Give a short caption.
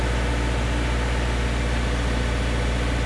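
Car engine idling steadily, heard from inside the cabin as a continuous low hum.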